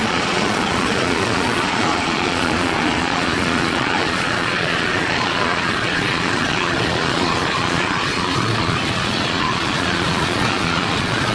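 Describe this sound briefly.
Boeing 747SP taxiing, its four jet engines running with a loud, steady roar.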